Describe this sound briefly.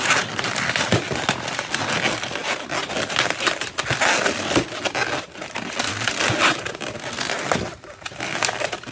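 Inflated latex twisting balloons rubbed and twisted together by hand: a continuous rubbing, crinkling rustle with scattered sharp ticks as the latex grips and slips.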